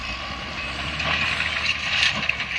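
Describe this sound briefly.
A heavy vehicle's engine runs steadily.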